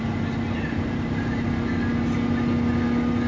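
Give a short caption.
Inside a Plaxton Centro single-deck bus under way: the engine and drivetrain drone steadily, with a hum that fades and comes back several times as the bus pulls away and eases off.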